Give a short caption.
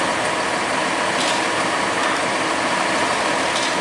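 Fire engine's diesel engine idling with a steady drone.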